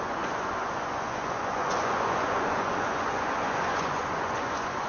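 Steady noise of road traffic on the elevated highway overhead.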